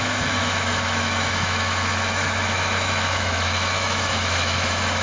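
Massey Ferguson 6480 tractor's six-cylinder diesel engine running steadily under load while pulling a plough.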